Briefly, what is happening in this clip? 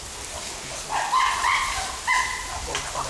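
Calls of chimpanzees and red colobus monkeys during a chimpanzee hunt in the trees.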